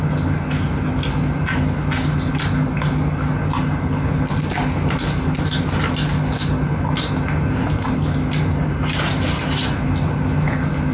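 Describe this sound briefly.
A child chewing and biting french fries and fried chicken: scattered small crunches and mouth clicks over a steady low hum.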